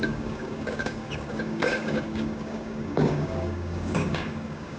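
A few knocks and clinks from a stainless steel travel mug being handled, the sharpest about two and about three seconds in, over a steady low hum.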